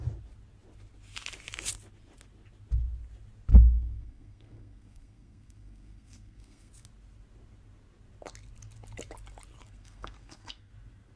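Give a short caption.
Mandarin peel being torn off by hand in a series of short tearing, crackling strokes.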